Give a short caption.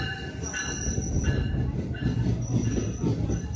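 NJ Transit passenger coaches rolling slowly past close by, a heavy rumble of wheels on rail with a high squeal that comes and goes in short stretches as the train slows into the station.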